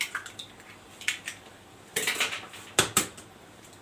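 Eggs being cracked over a plastic mixing bowl: a few sharp taps and cracks of eggshell, with a short rustling crunch in the middle as the shells are pulled apart.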